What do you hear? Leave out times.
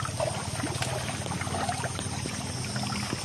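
Small waves lapping at a lake's edge.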